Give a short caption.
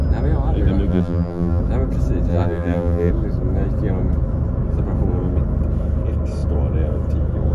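Rail-replacement bus engine running with a steady low drone heard from inside the passenger cabin, with indistinct passenger voices talking over it.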